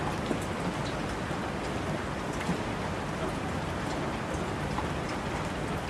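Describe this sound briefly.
Steady rain falling, a dense even hiss with scattered sharper drop ticks.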